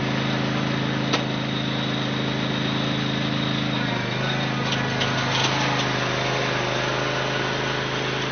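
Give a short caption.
John Deere Z515E zero-turn mower's 24-horsepower engine starting and settling into a steady run.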